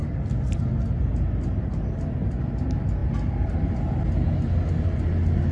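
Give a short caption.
Steady low droning background noise with faint scattered ticks.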